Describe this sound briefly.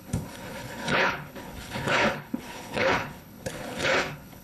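Kitchen prep handling sounds: scattered knocks, clicks and clatter as a clear plastic blender jar is set down and handled and banana pieces are dropped into it, with two short stretches of steady hiss.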